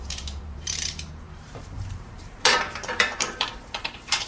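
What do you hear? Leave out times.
Hand socket ratchet clicking in short irregular runs of quick clicks, with clinks of metal tools, as a spark plug is tightened down.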